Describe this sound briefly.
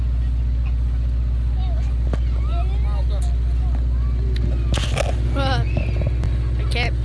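A vehicle engine idling steadily, a deep even hum throughout.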